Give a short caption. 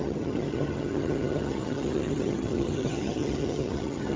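Keisei 3500-series electric commuter train running past close by, its wheels loud on the rails.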